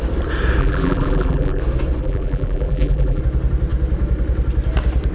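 Yamaha FZS-v3's single-cylinder engine running at low revs as the motorcycle rolls slowly, a steady low pulsing beat.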